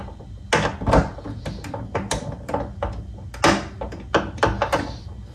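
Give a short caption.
Hand tool working a bolt on a metal L bracket: a string of irregular clicks and knocks.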